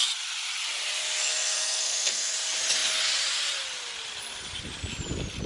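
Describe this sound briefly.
Angle grinder with a cutoff wheel cutting through half-inch steel round bar, a loud steady high whine with the grit of the cut.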